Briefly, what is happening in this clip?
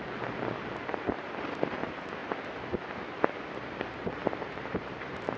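Steady hiss full of scattered crackles and pops.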